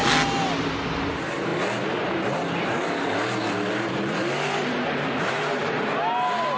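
Monster truck supercharged V8 engines running loud, revving up and down again and again. The engine note changes abruptly about a second in, where one arena clip gives way to another.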